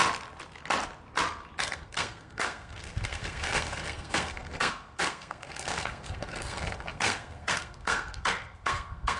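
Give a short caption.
A mallet pounding a block of solid jaggery in a plastic bag on a plastic chopping board, breaking it into small pieces.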